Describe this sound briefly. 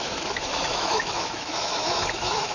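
Sur-Ron electric dirt bike being ridden: steady wind and road rush, with a faint motor whine that rises and falls in pitch as the bike speeds up and slows down.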